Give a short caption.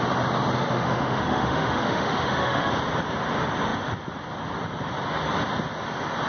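Heavy traffic passing close by: trucks and cars going through the intersection, with a big truck's engine pulling through, its pitch rising and falling.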